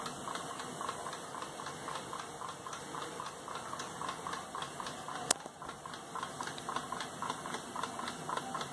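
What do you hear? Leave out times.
Roger's pendulum wall clock ticking steadily in an even rhythm.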